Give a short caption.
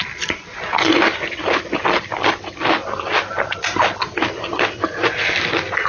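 Pani puri being eaten close to the microphone: crisp hollow puri shells crunching under bites, with chewing and small crackles in between.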